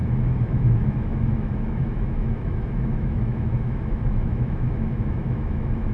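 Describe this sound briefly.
Cabin noise of a 2014 Volkswagen Passat 1.8T, with its turbocharged four-cylinder engine cruising: a steady low rumble of engine and road noise.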